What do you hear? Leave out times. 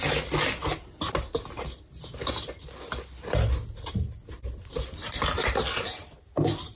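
Metal wire whisk scraping and knocking against a stainless steel mixing bowl as it stirs a crumbly cake mixture. The strokes are irregular.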